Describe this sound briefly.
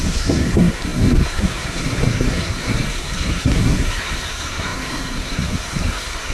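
Radio-controlled aerobatic helicopter running and lifting off into a hover, its rotor and drive making a steady whine with several held tones. Loud, uneven wind buffeting on the microphone rumbles underneath and is the loudest sound.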